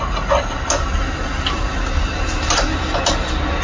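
Irregular light metallic clicks and ticks as a 6-32 tap in a T-handle tap wrench threads a hole in a lathe-held standoff, with the lathe chuck turned by hand.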